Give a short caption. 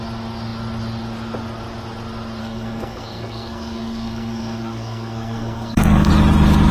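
Toyota Land Cruiser engine idling after a radiator refill, left running to purge air from the cooling system.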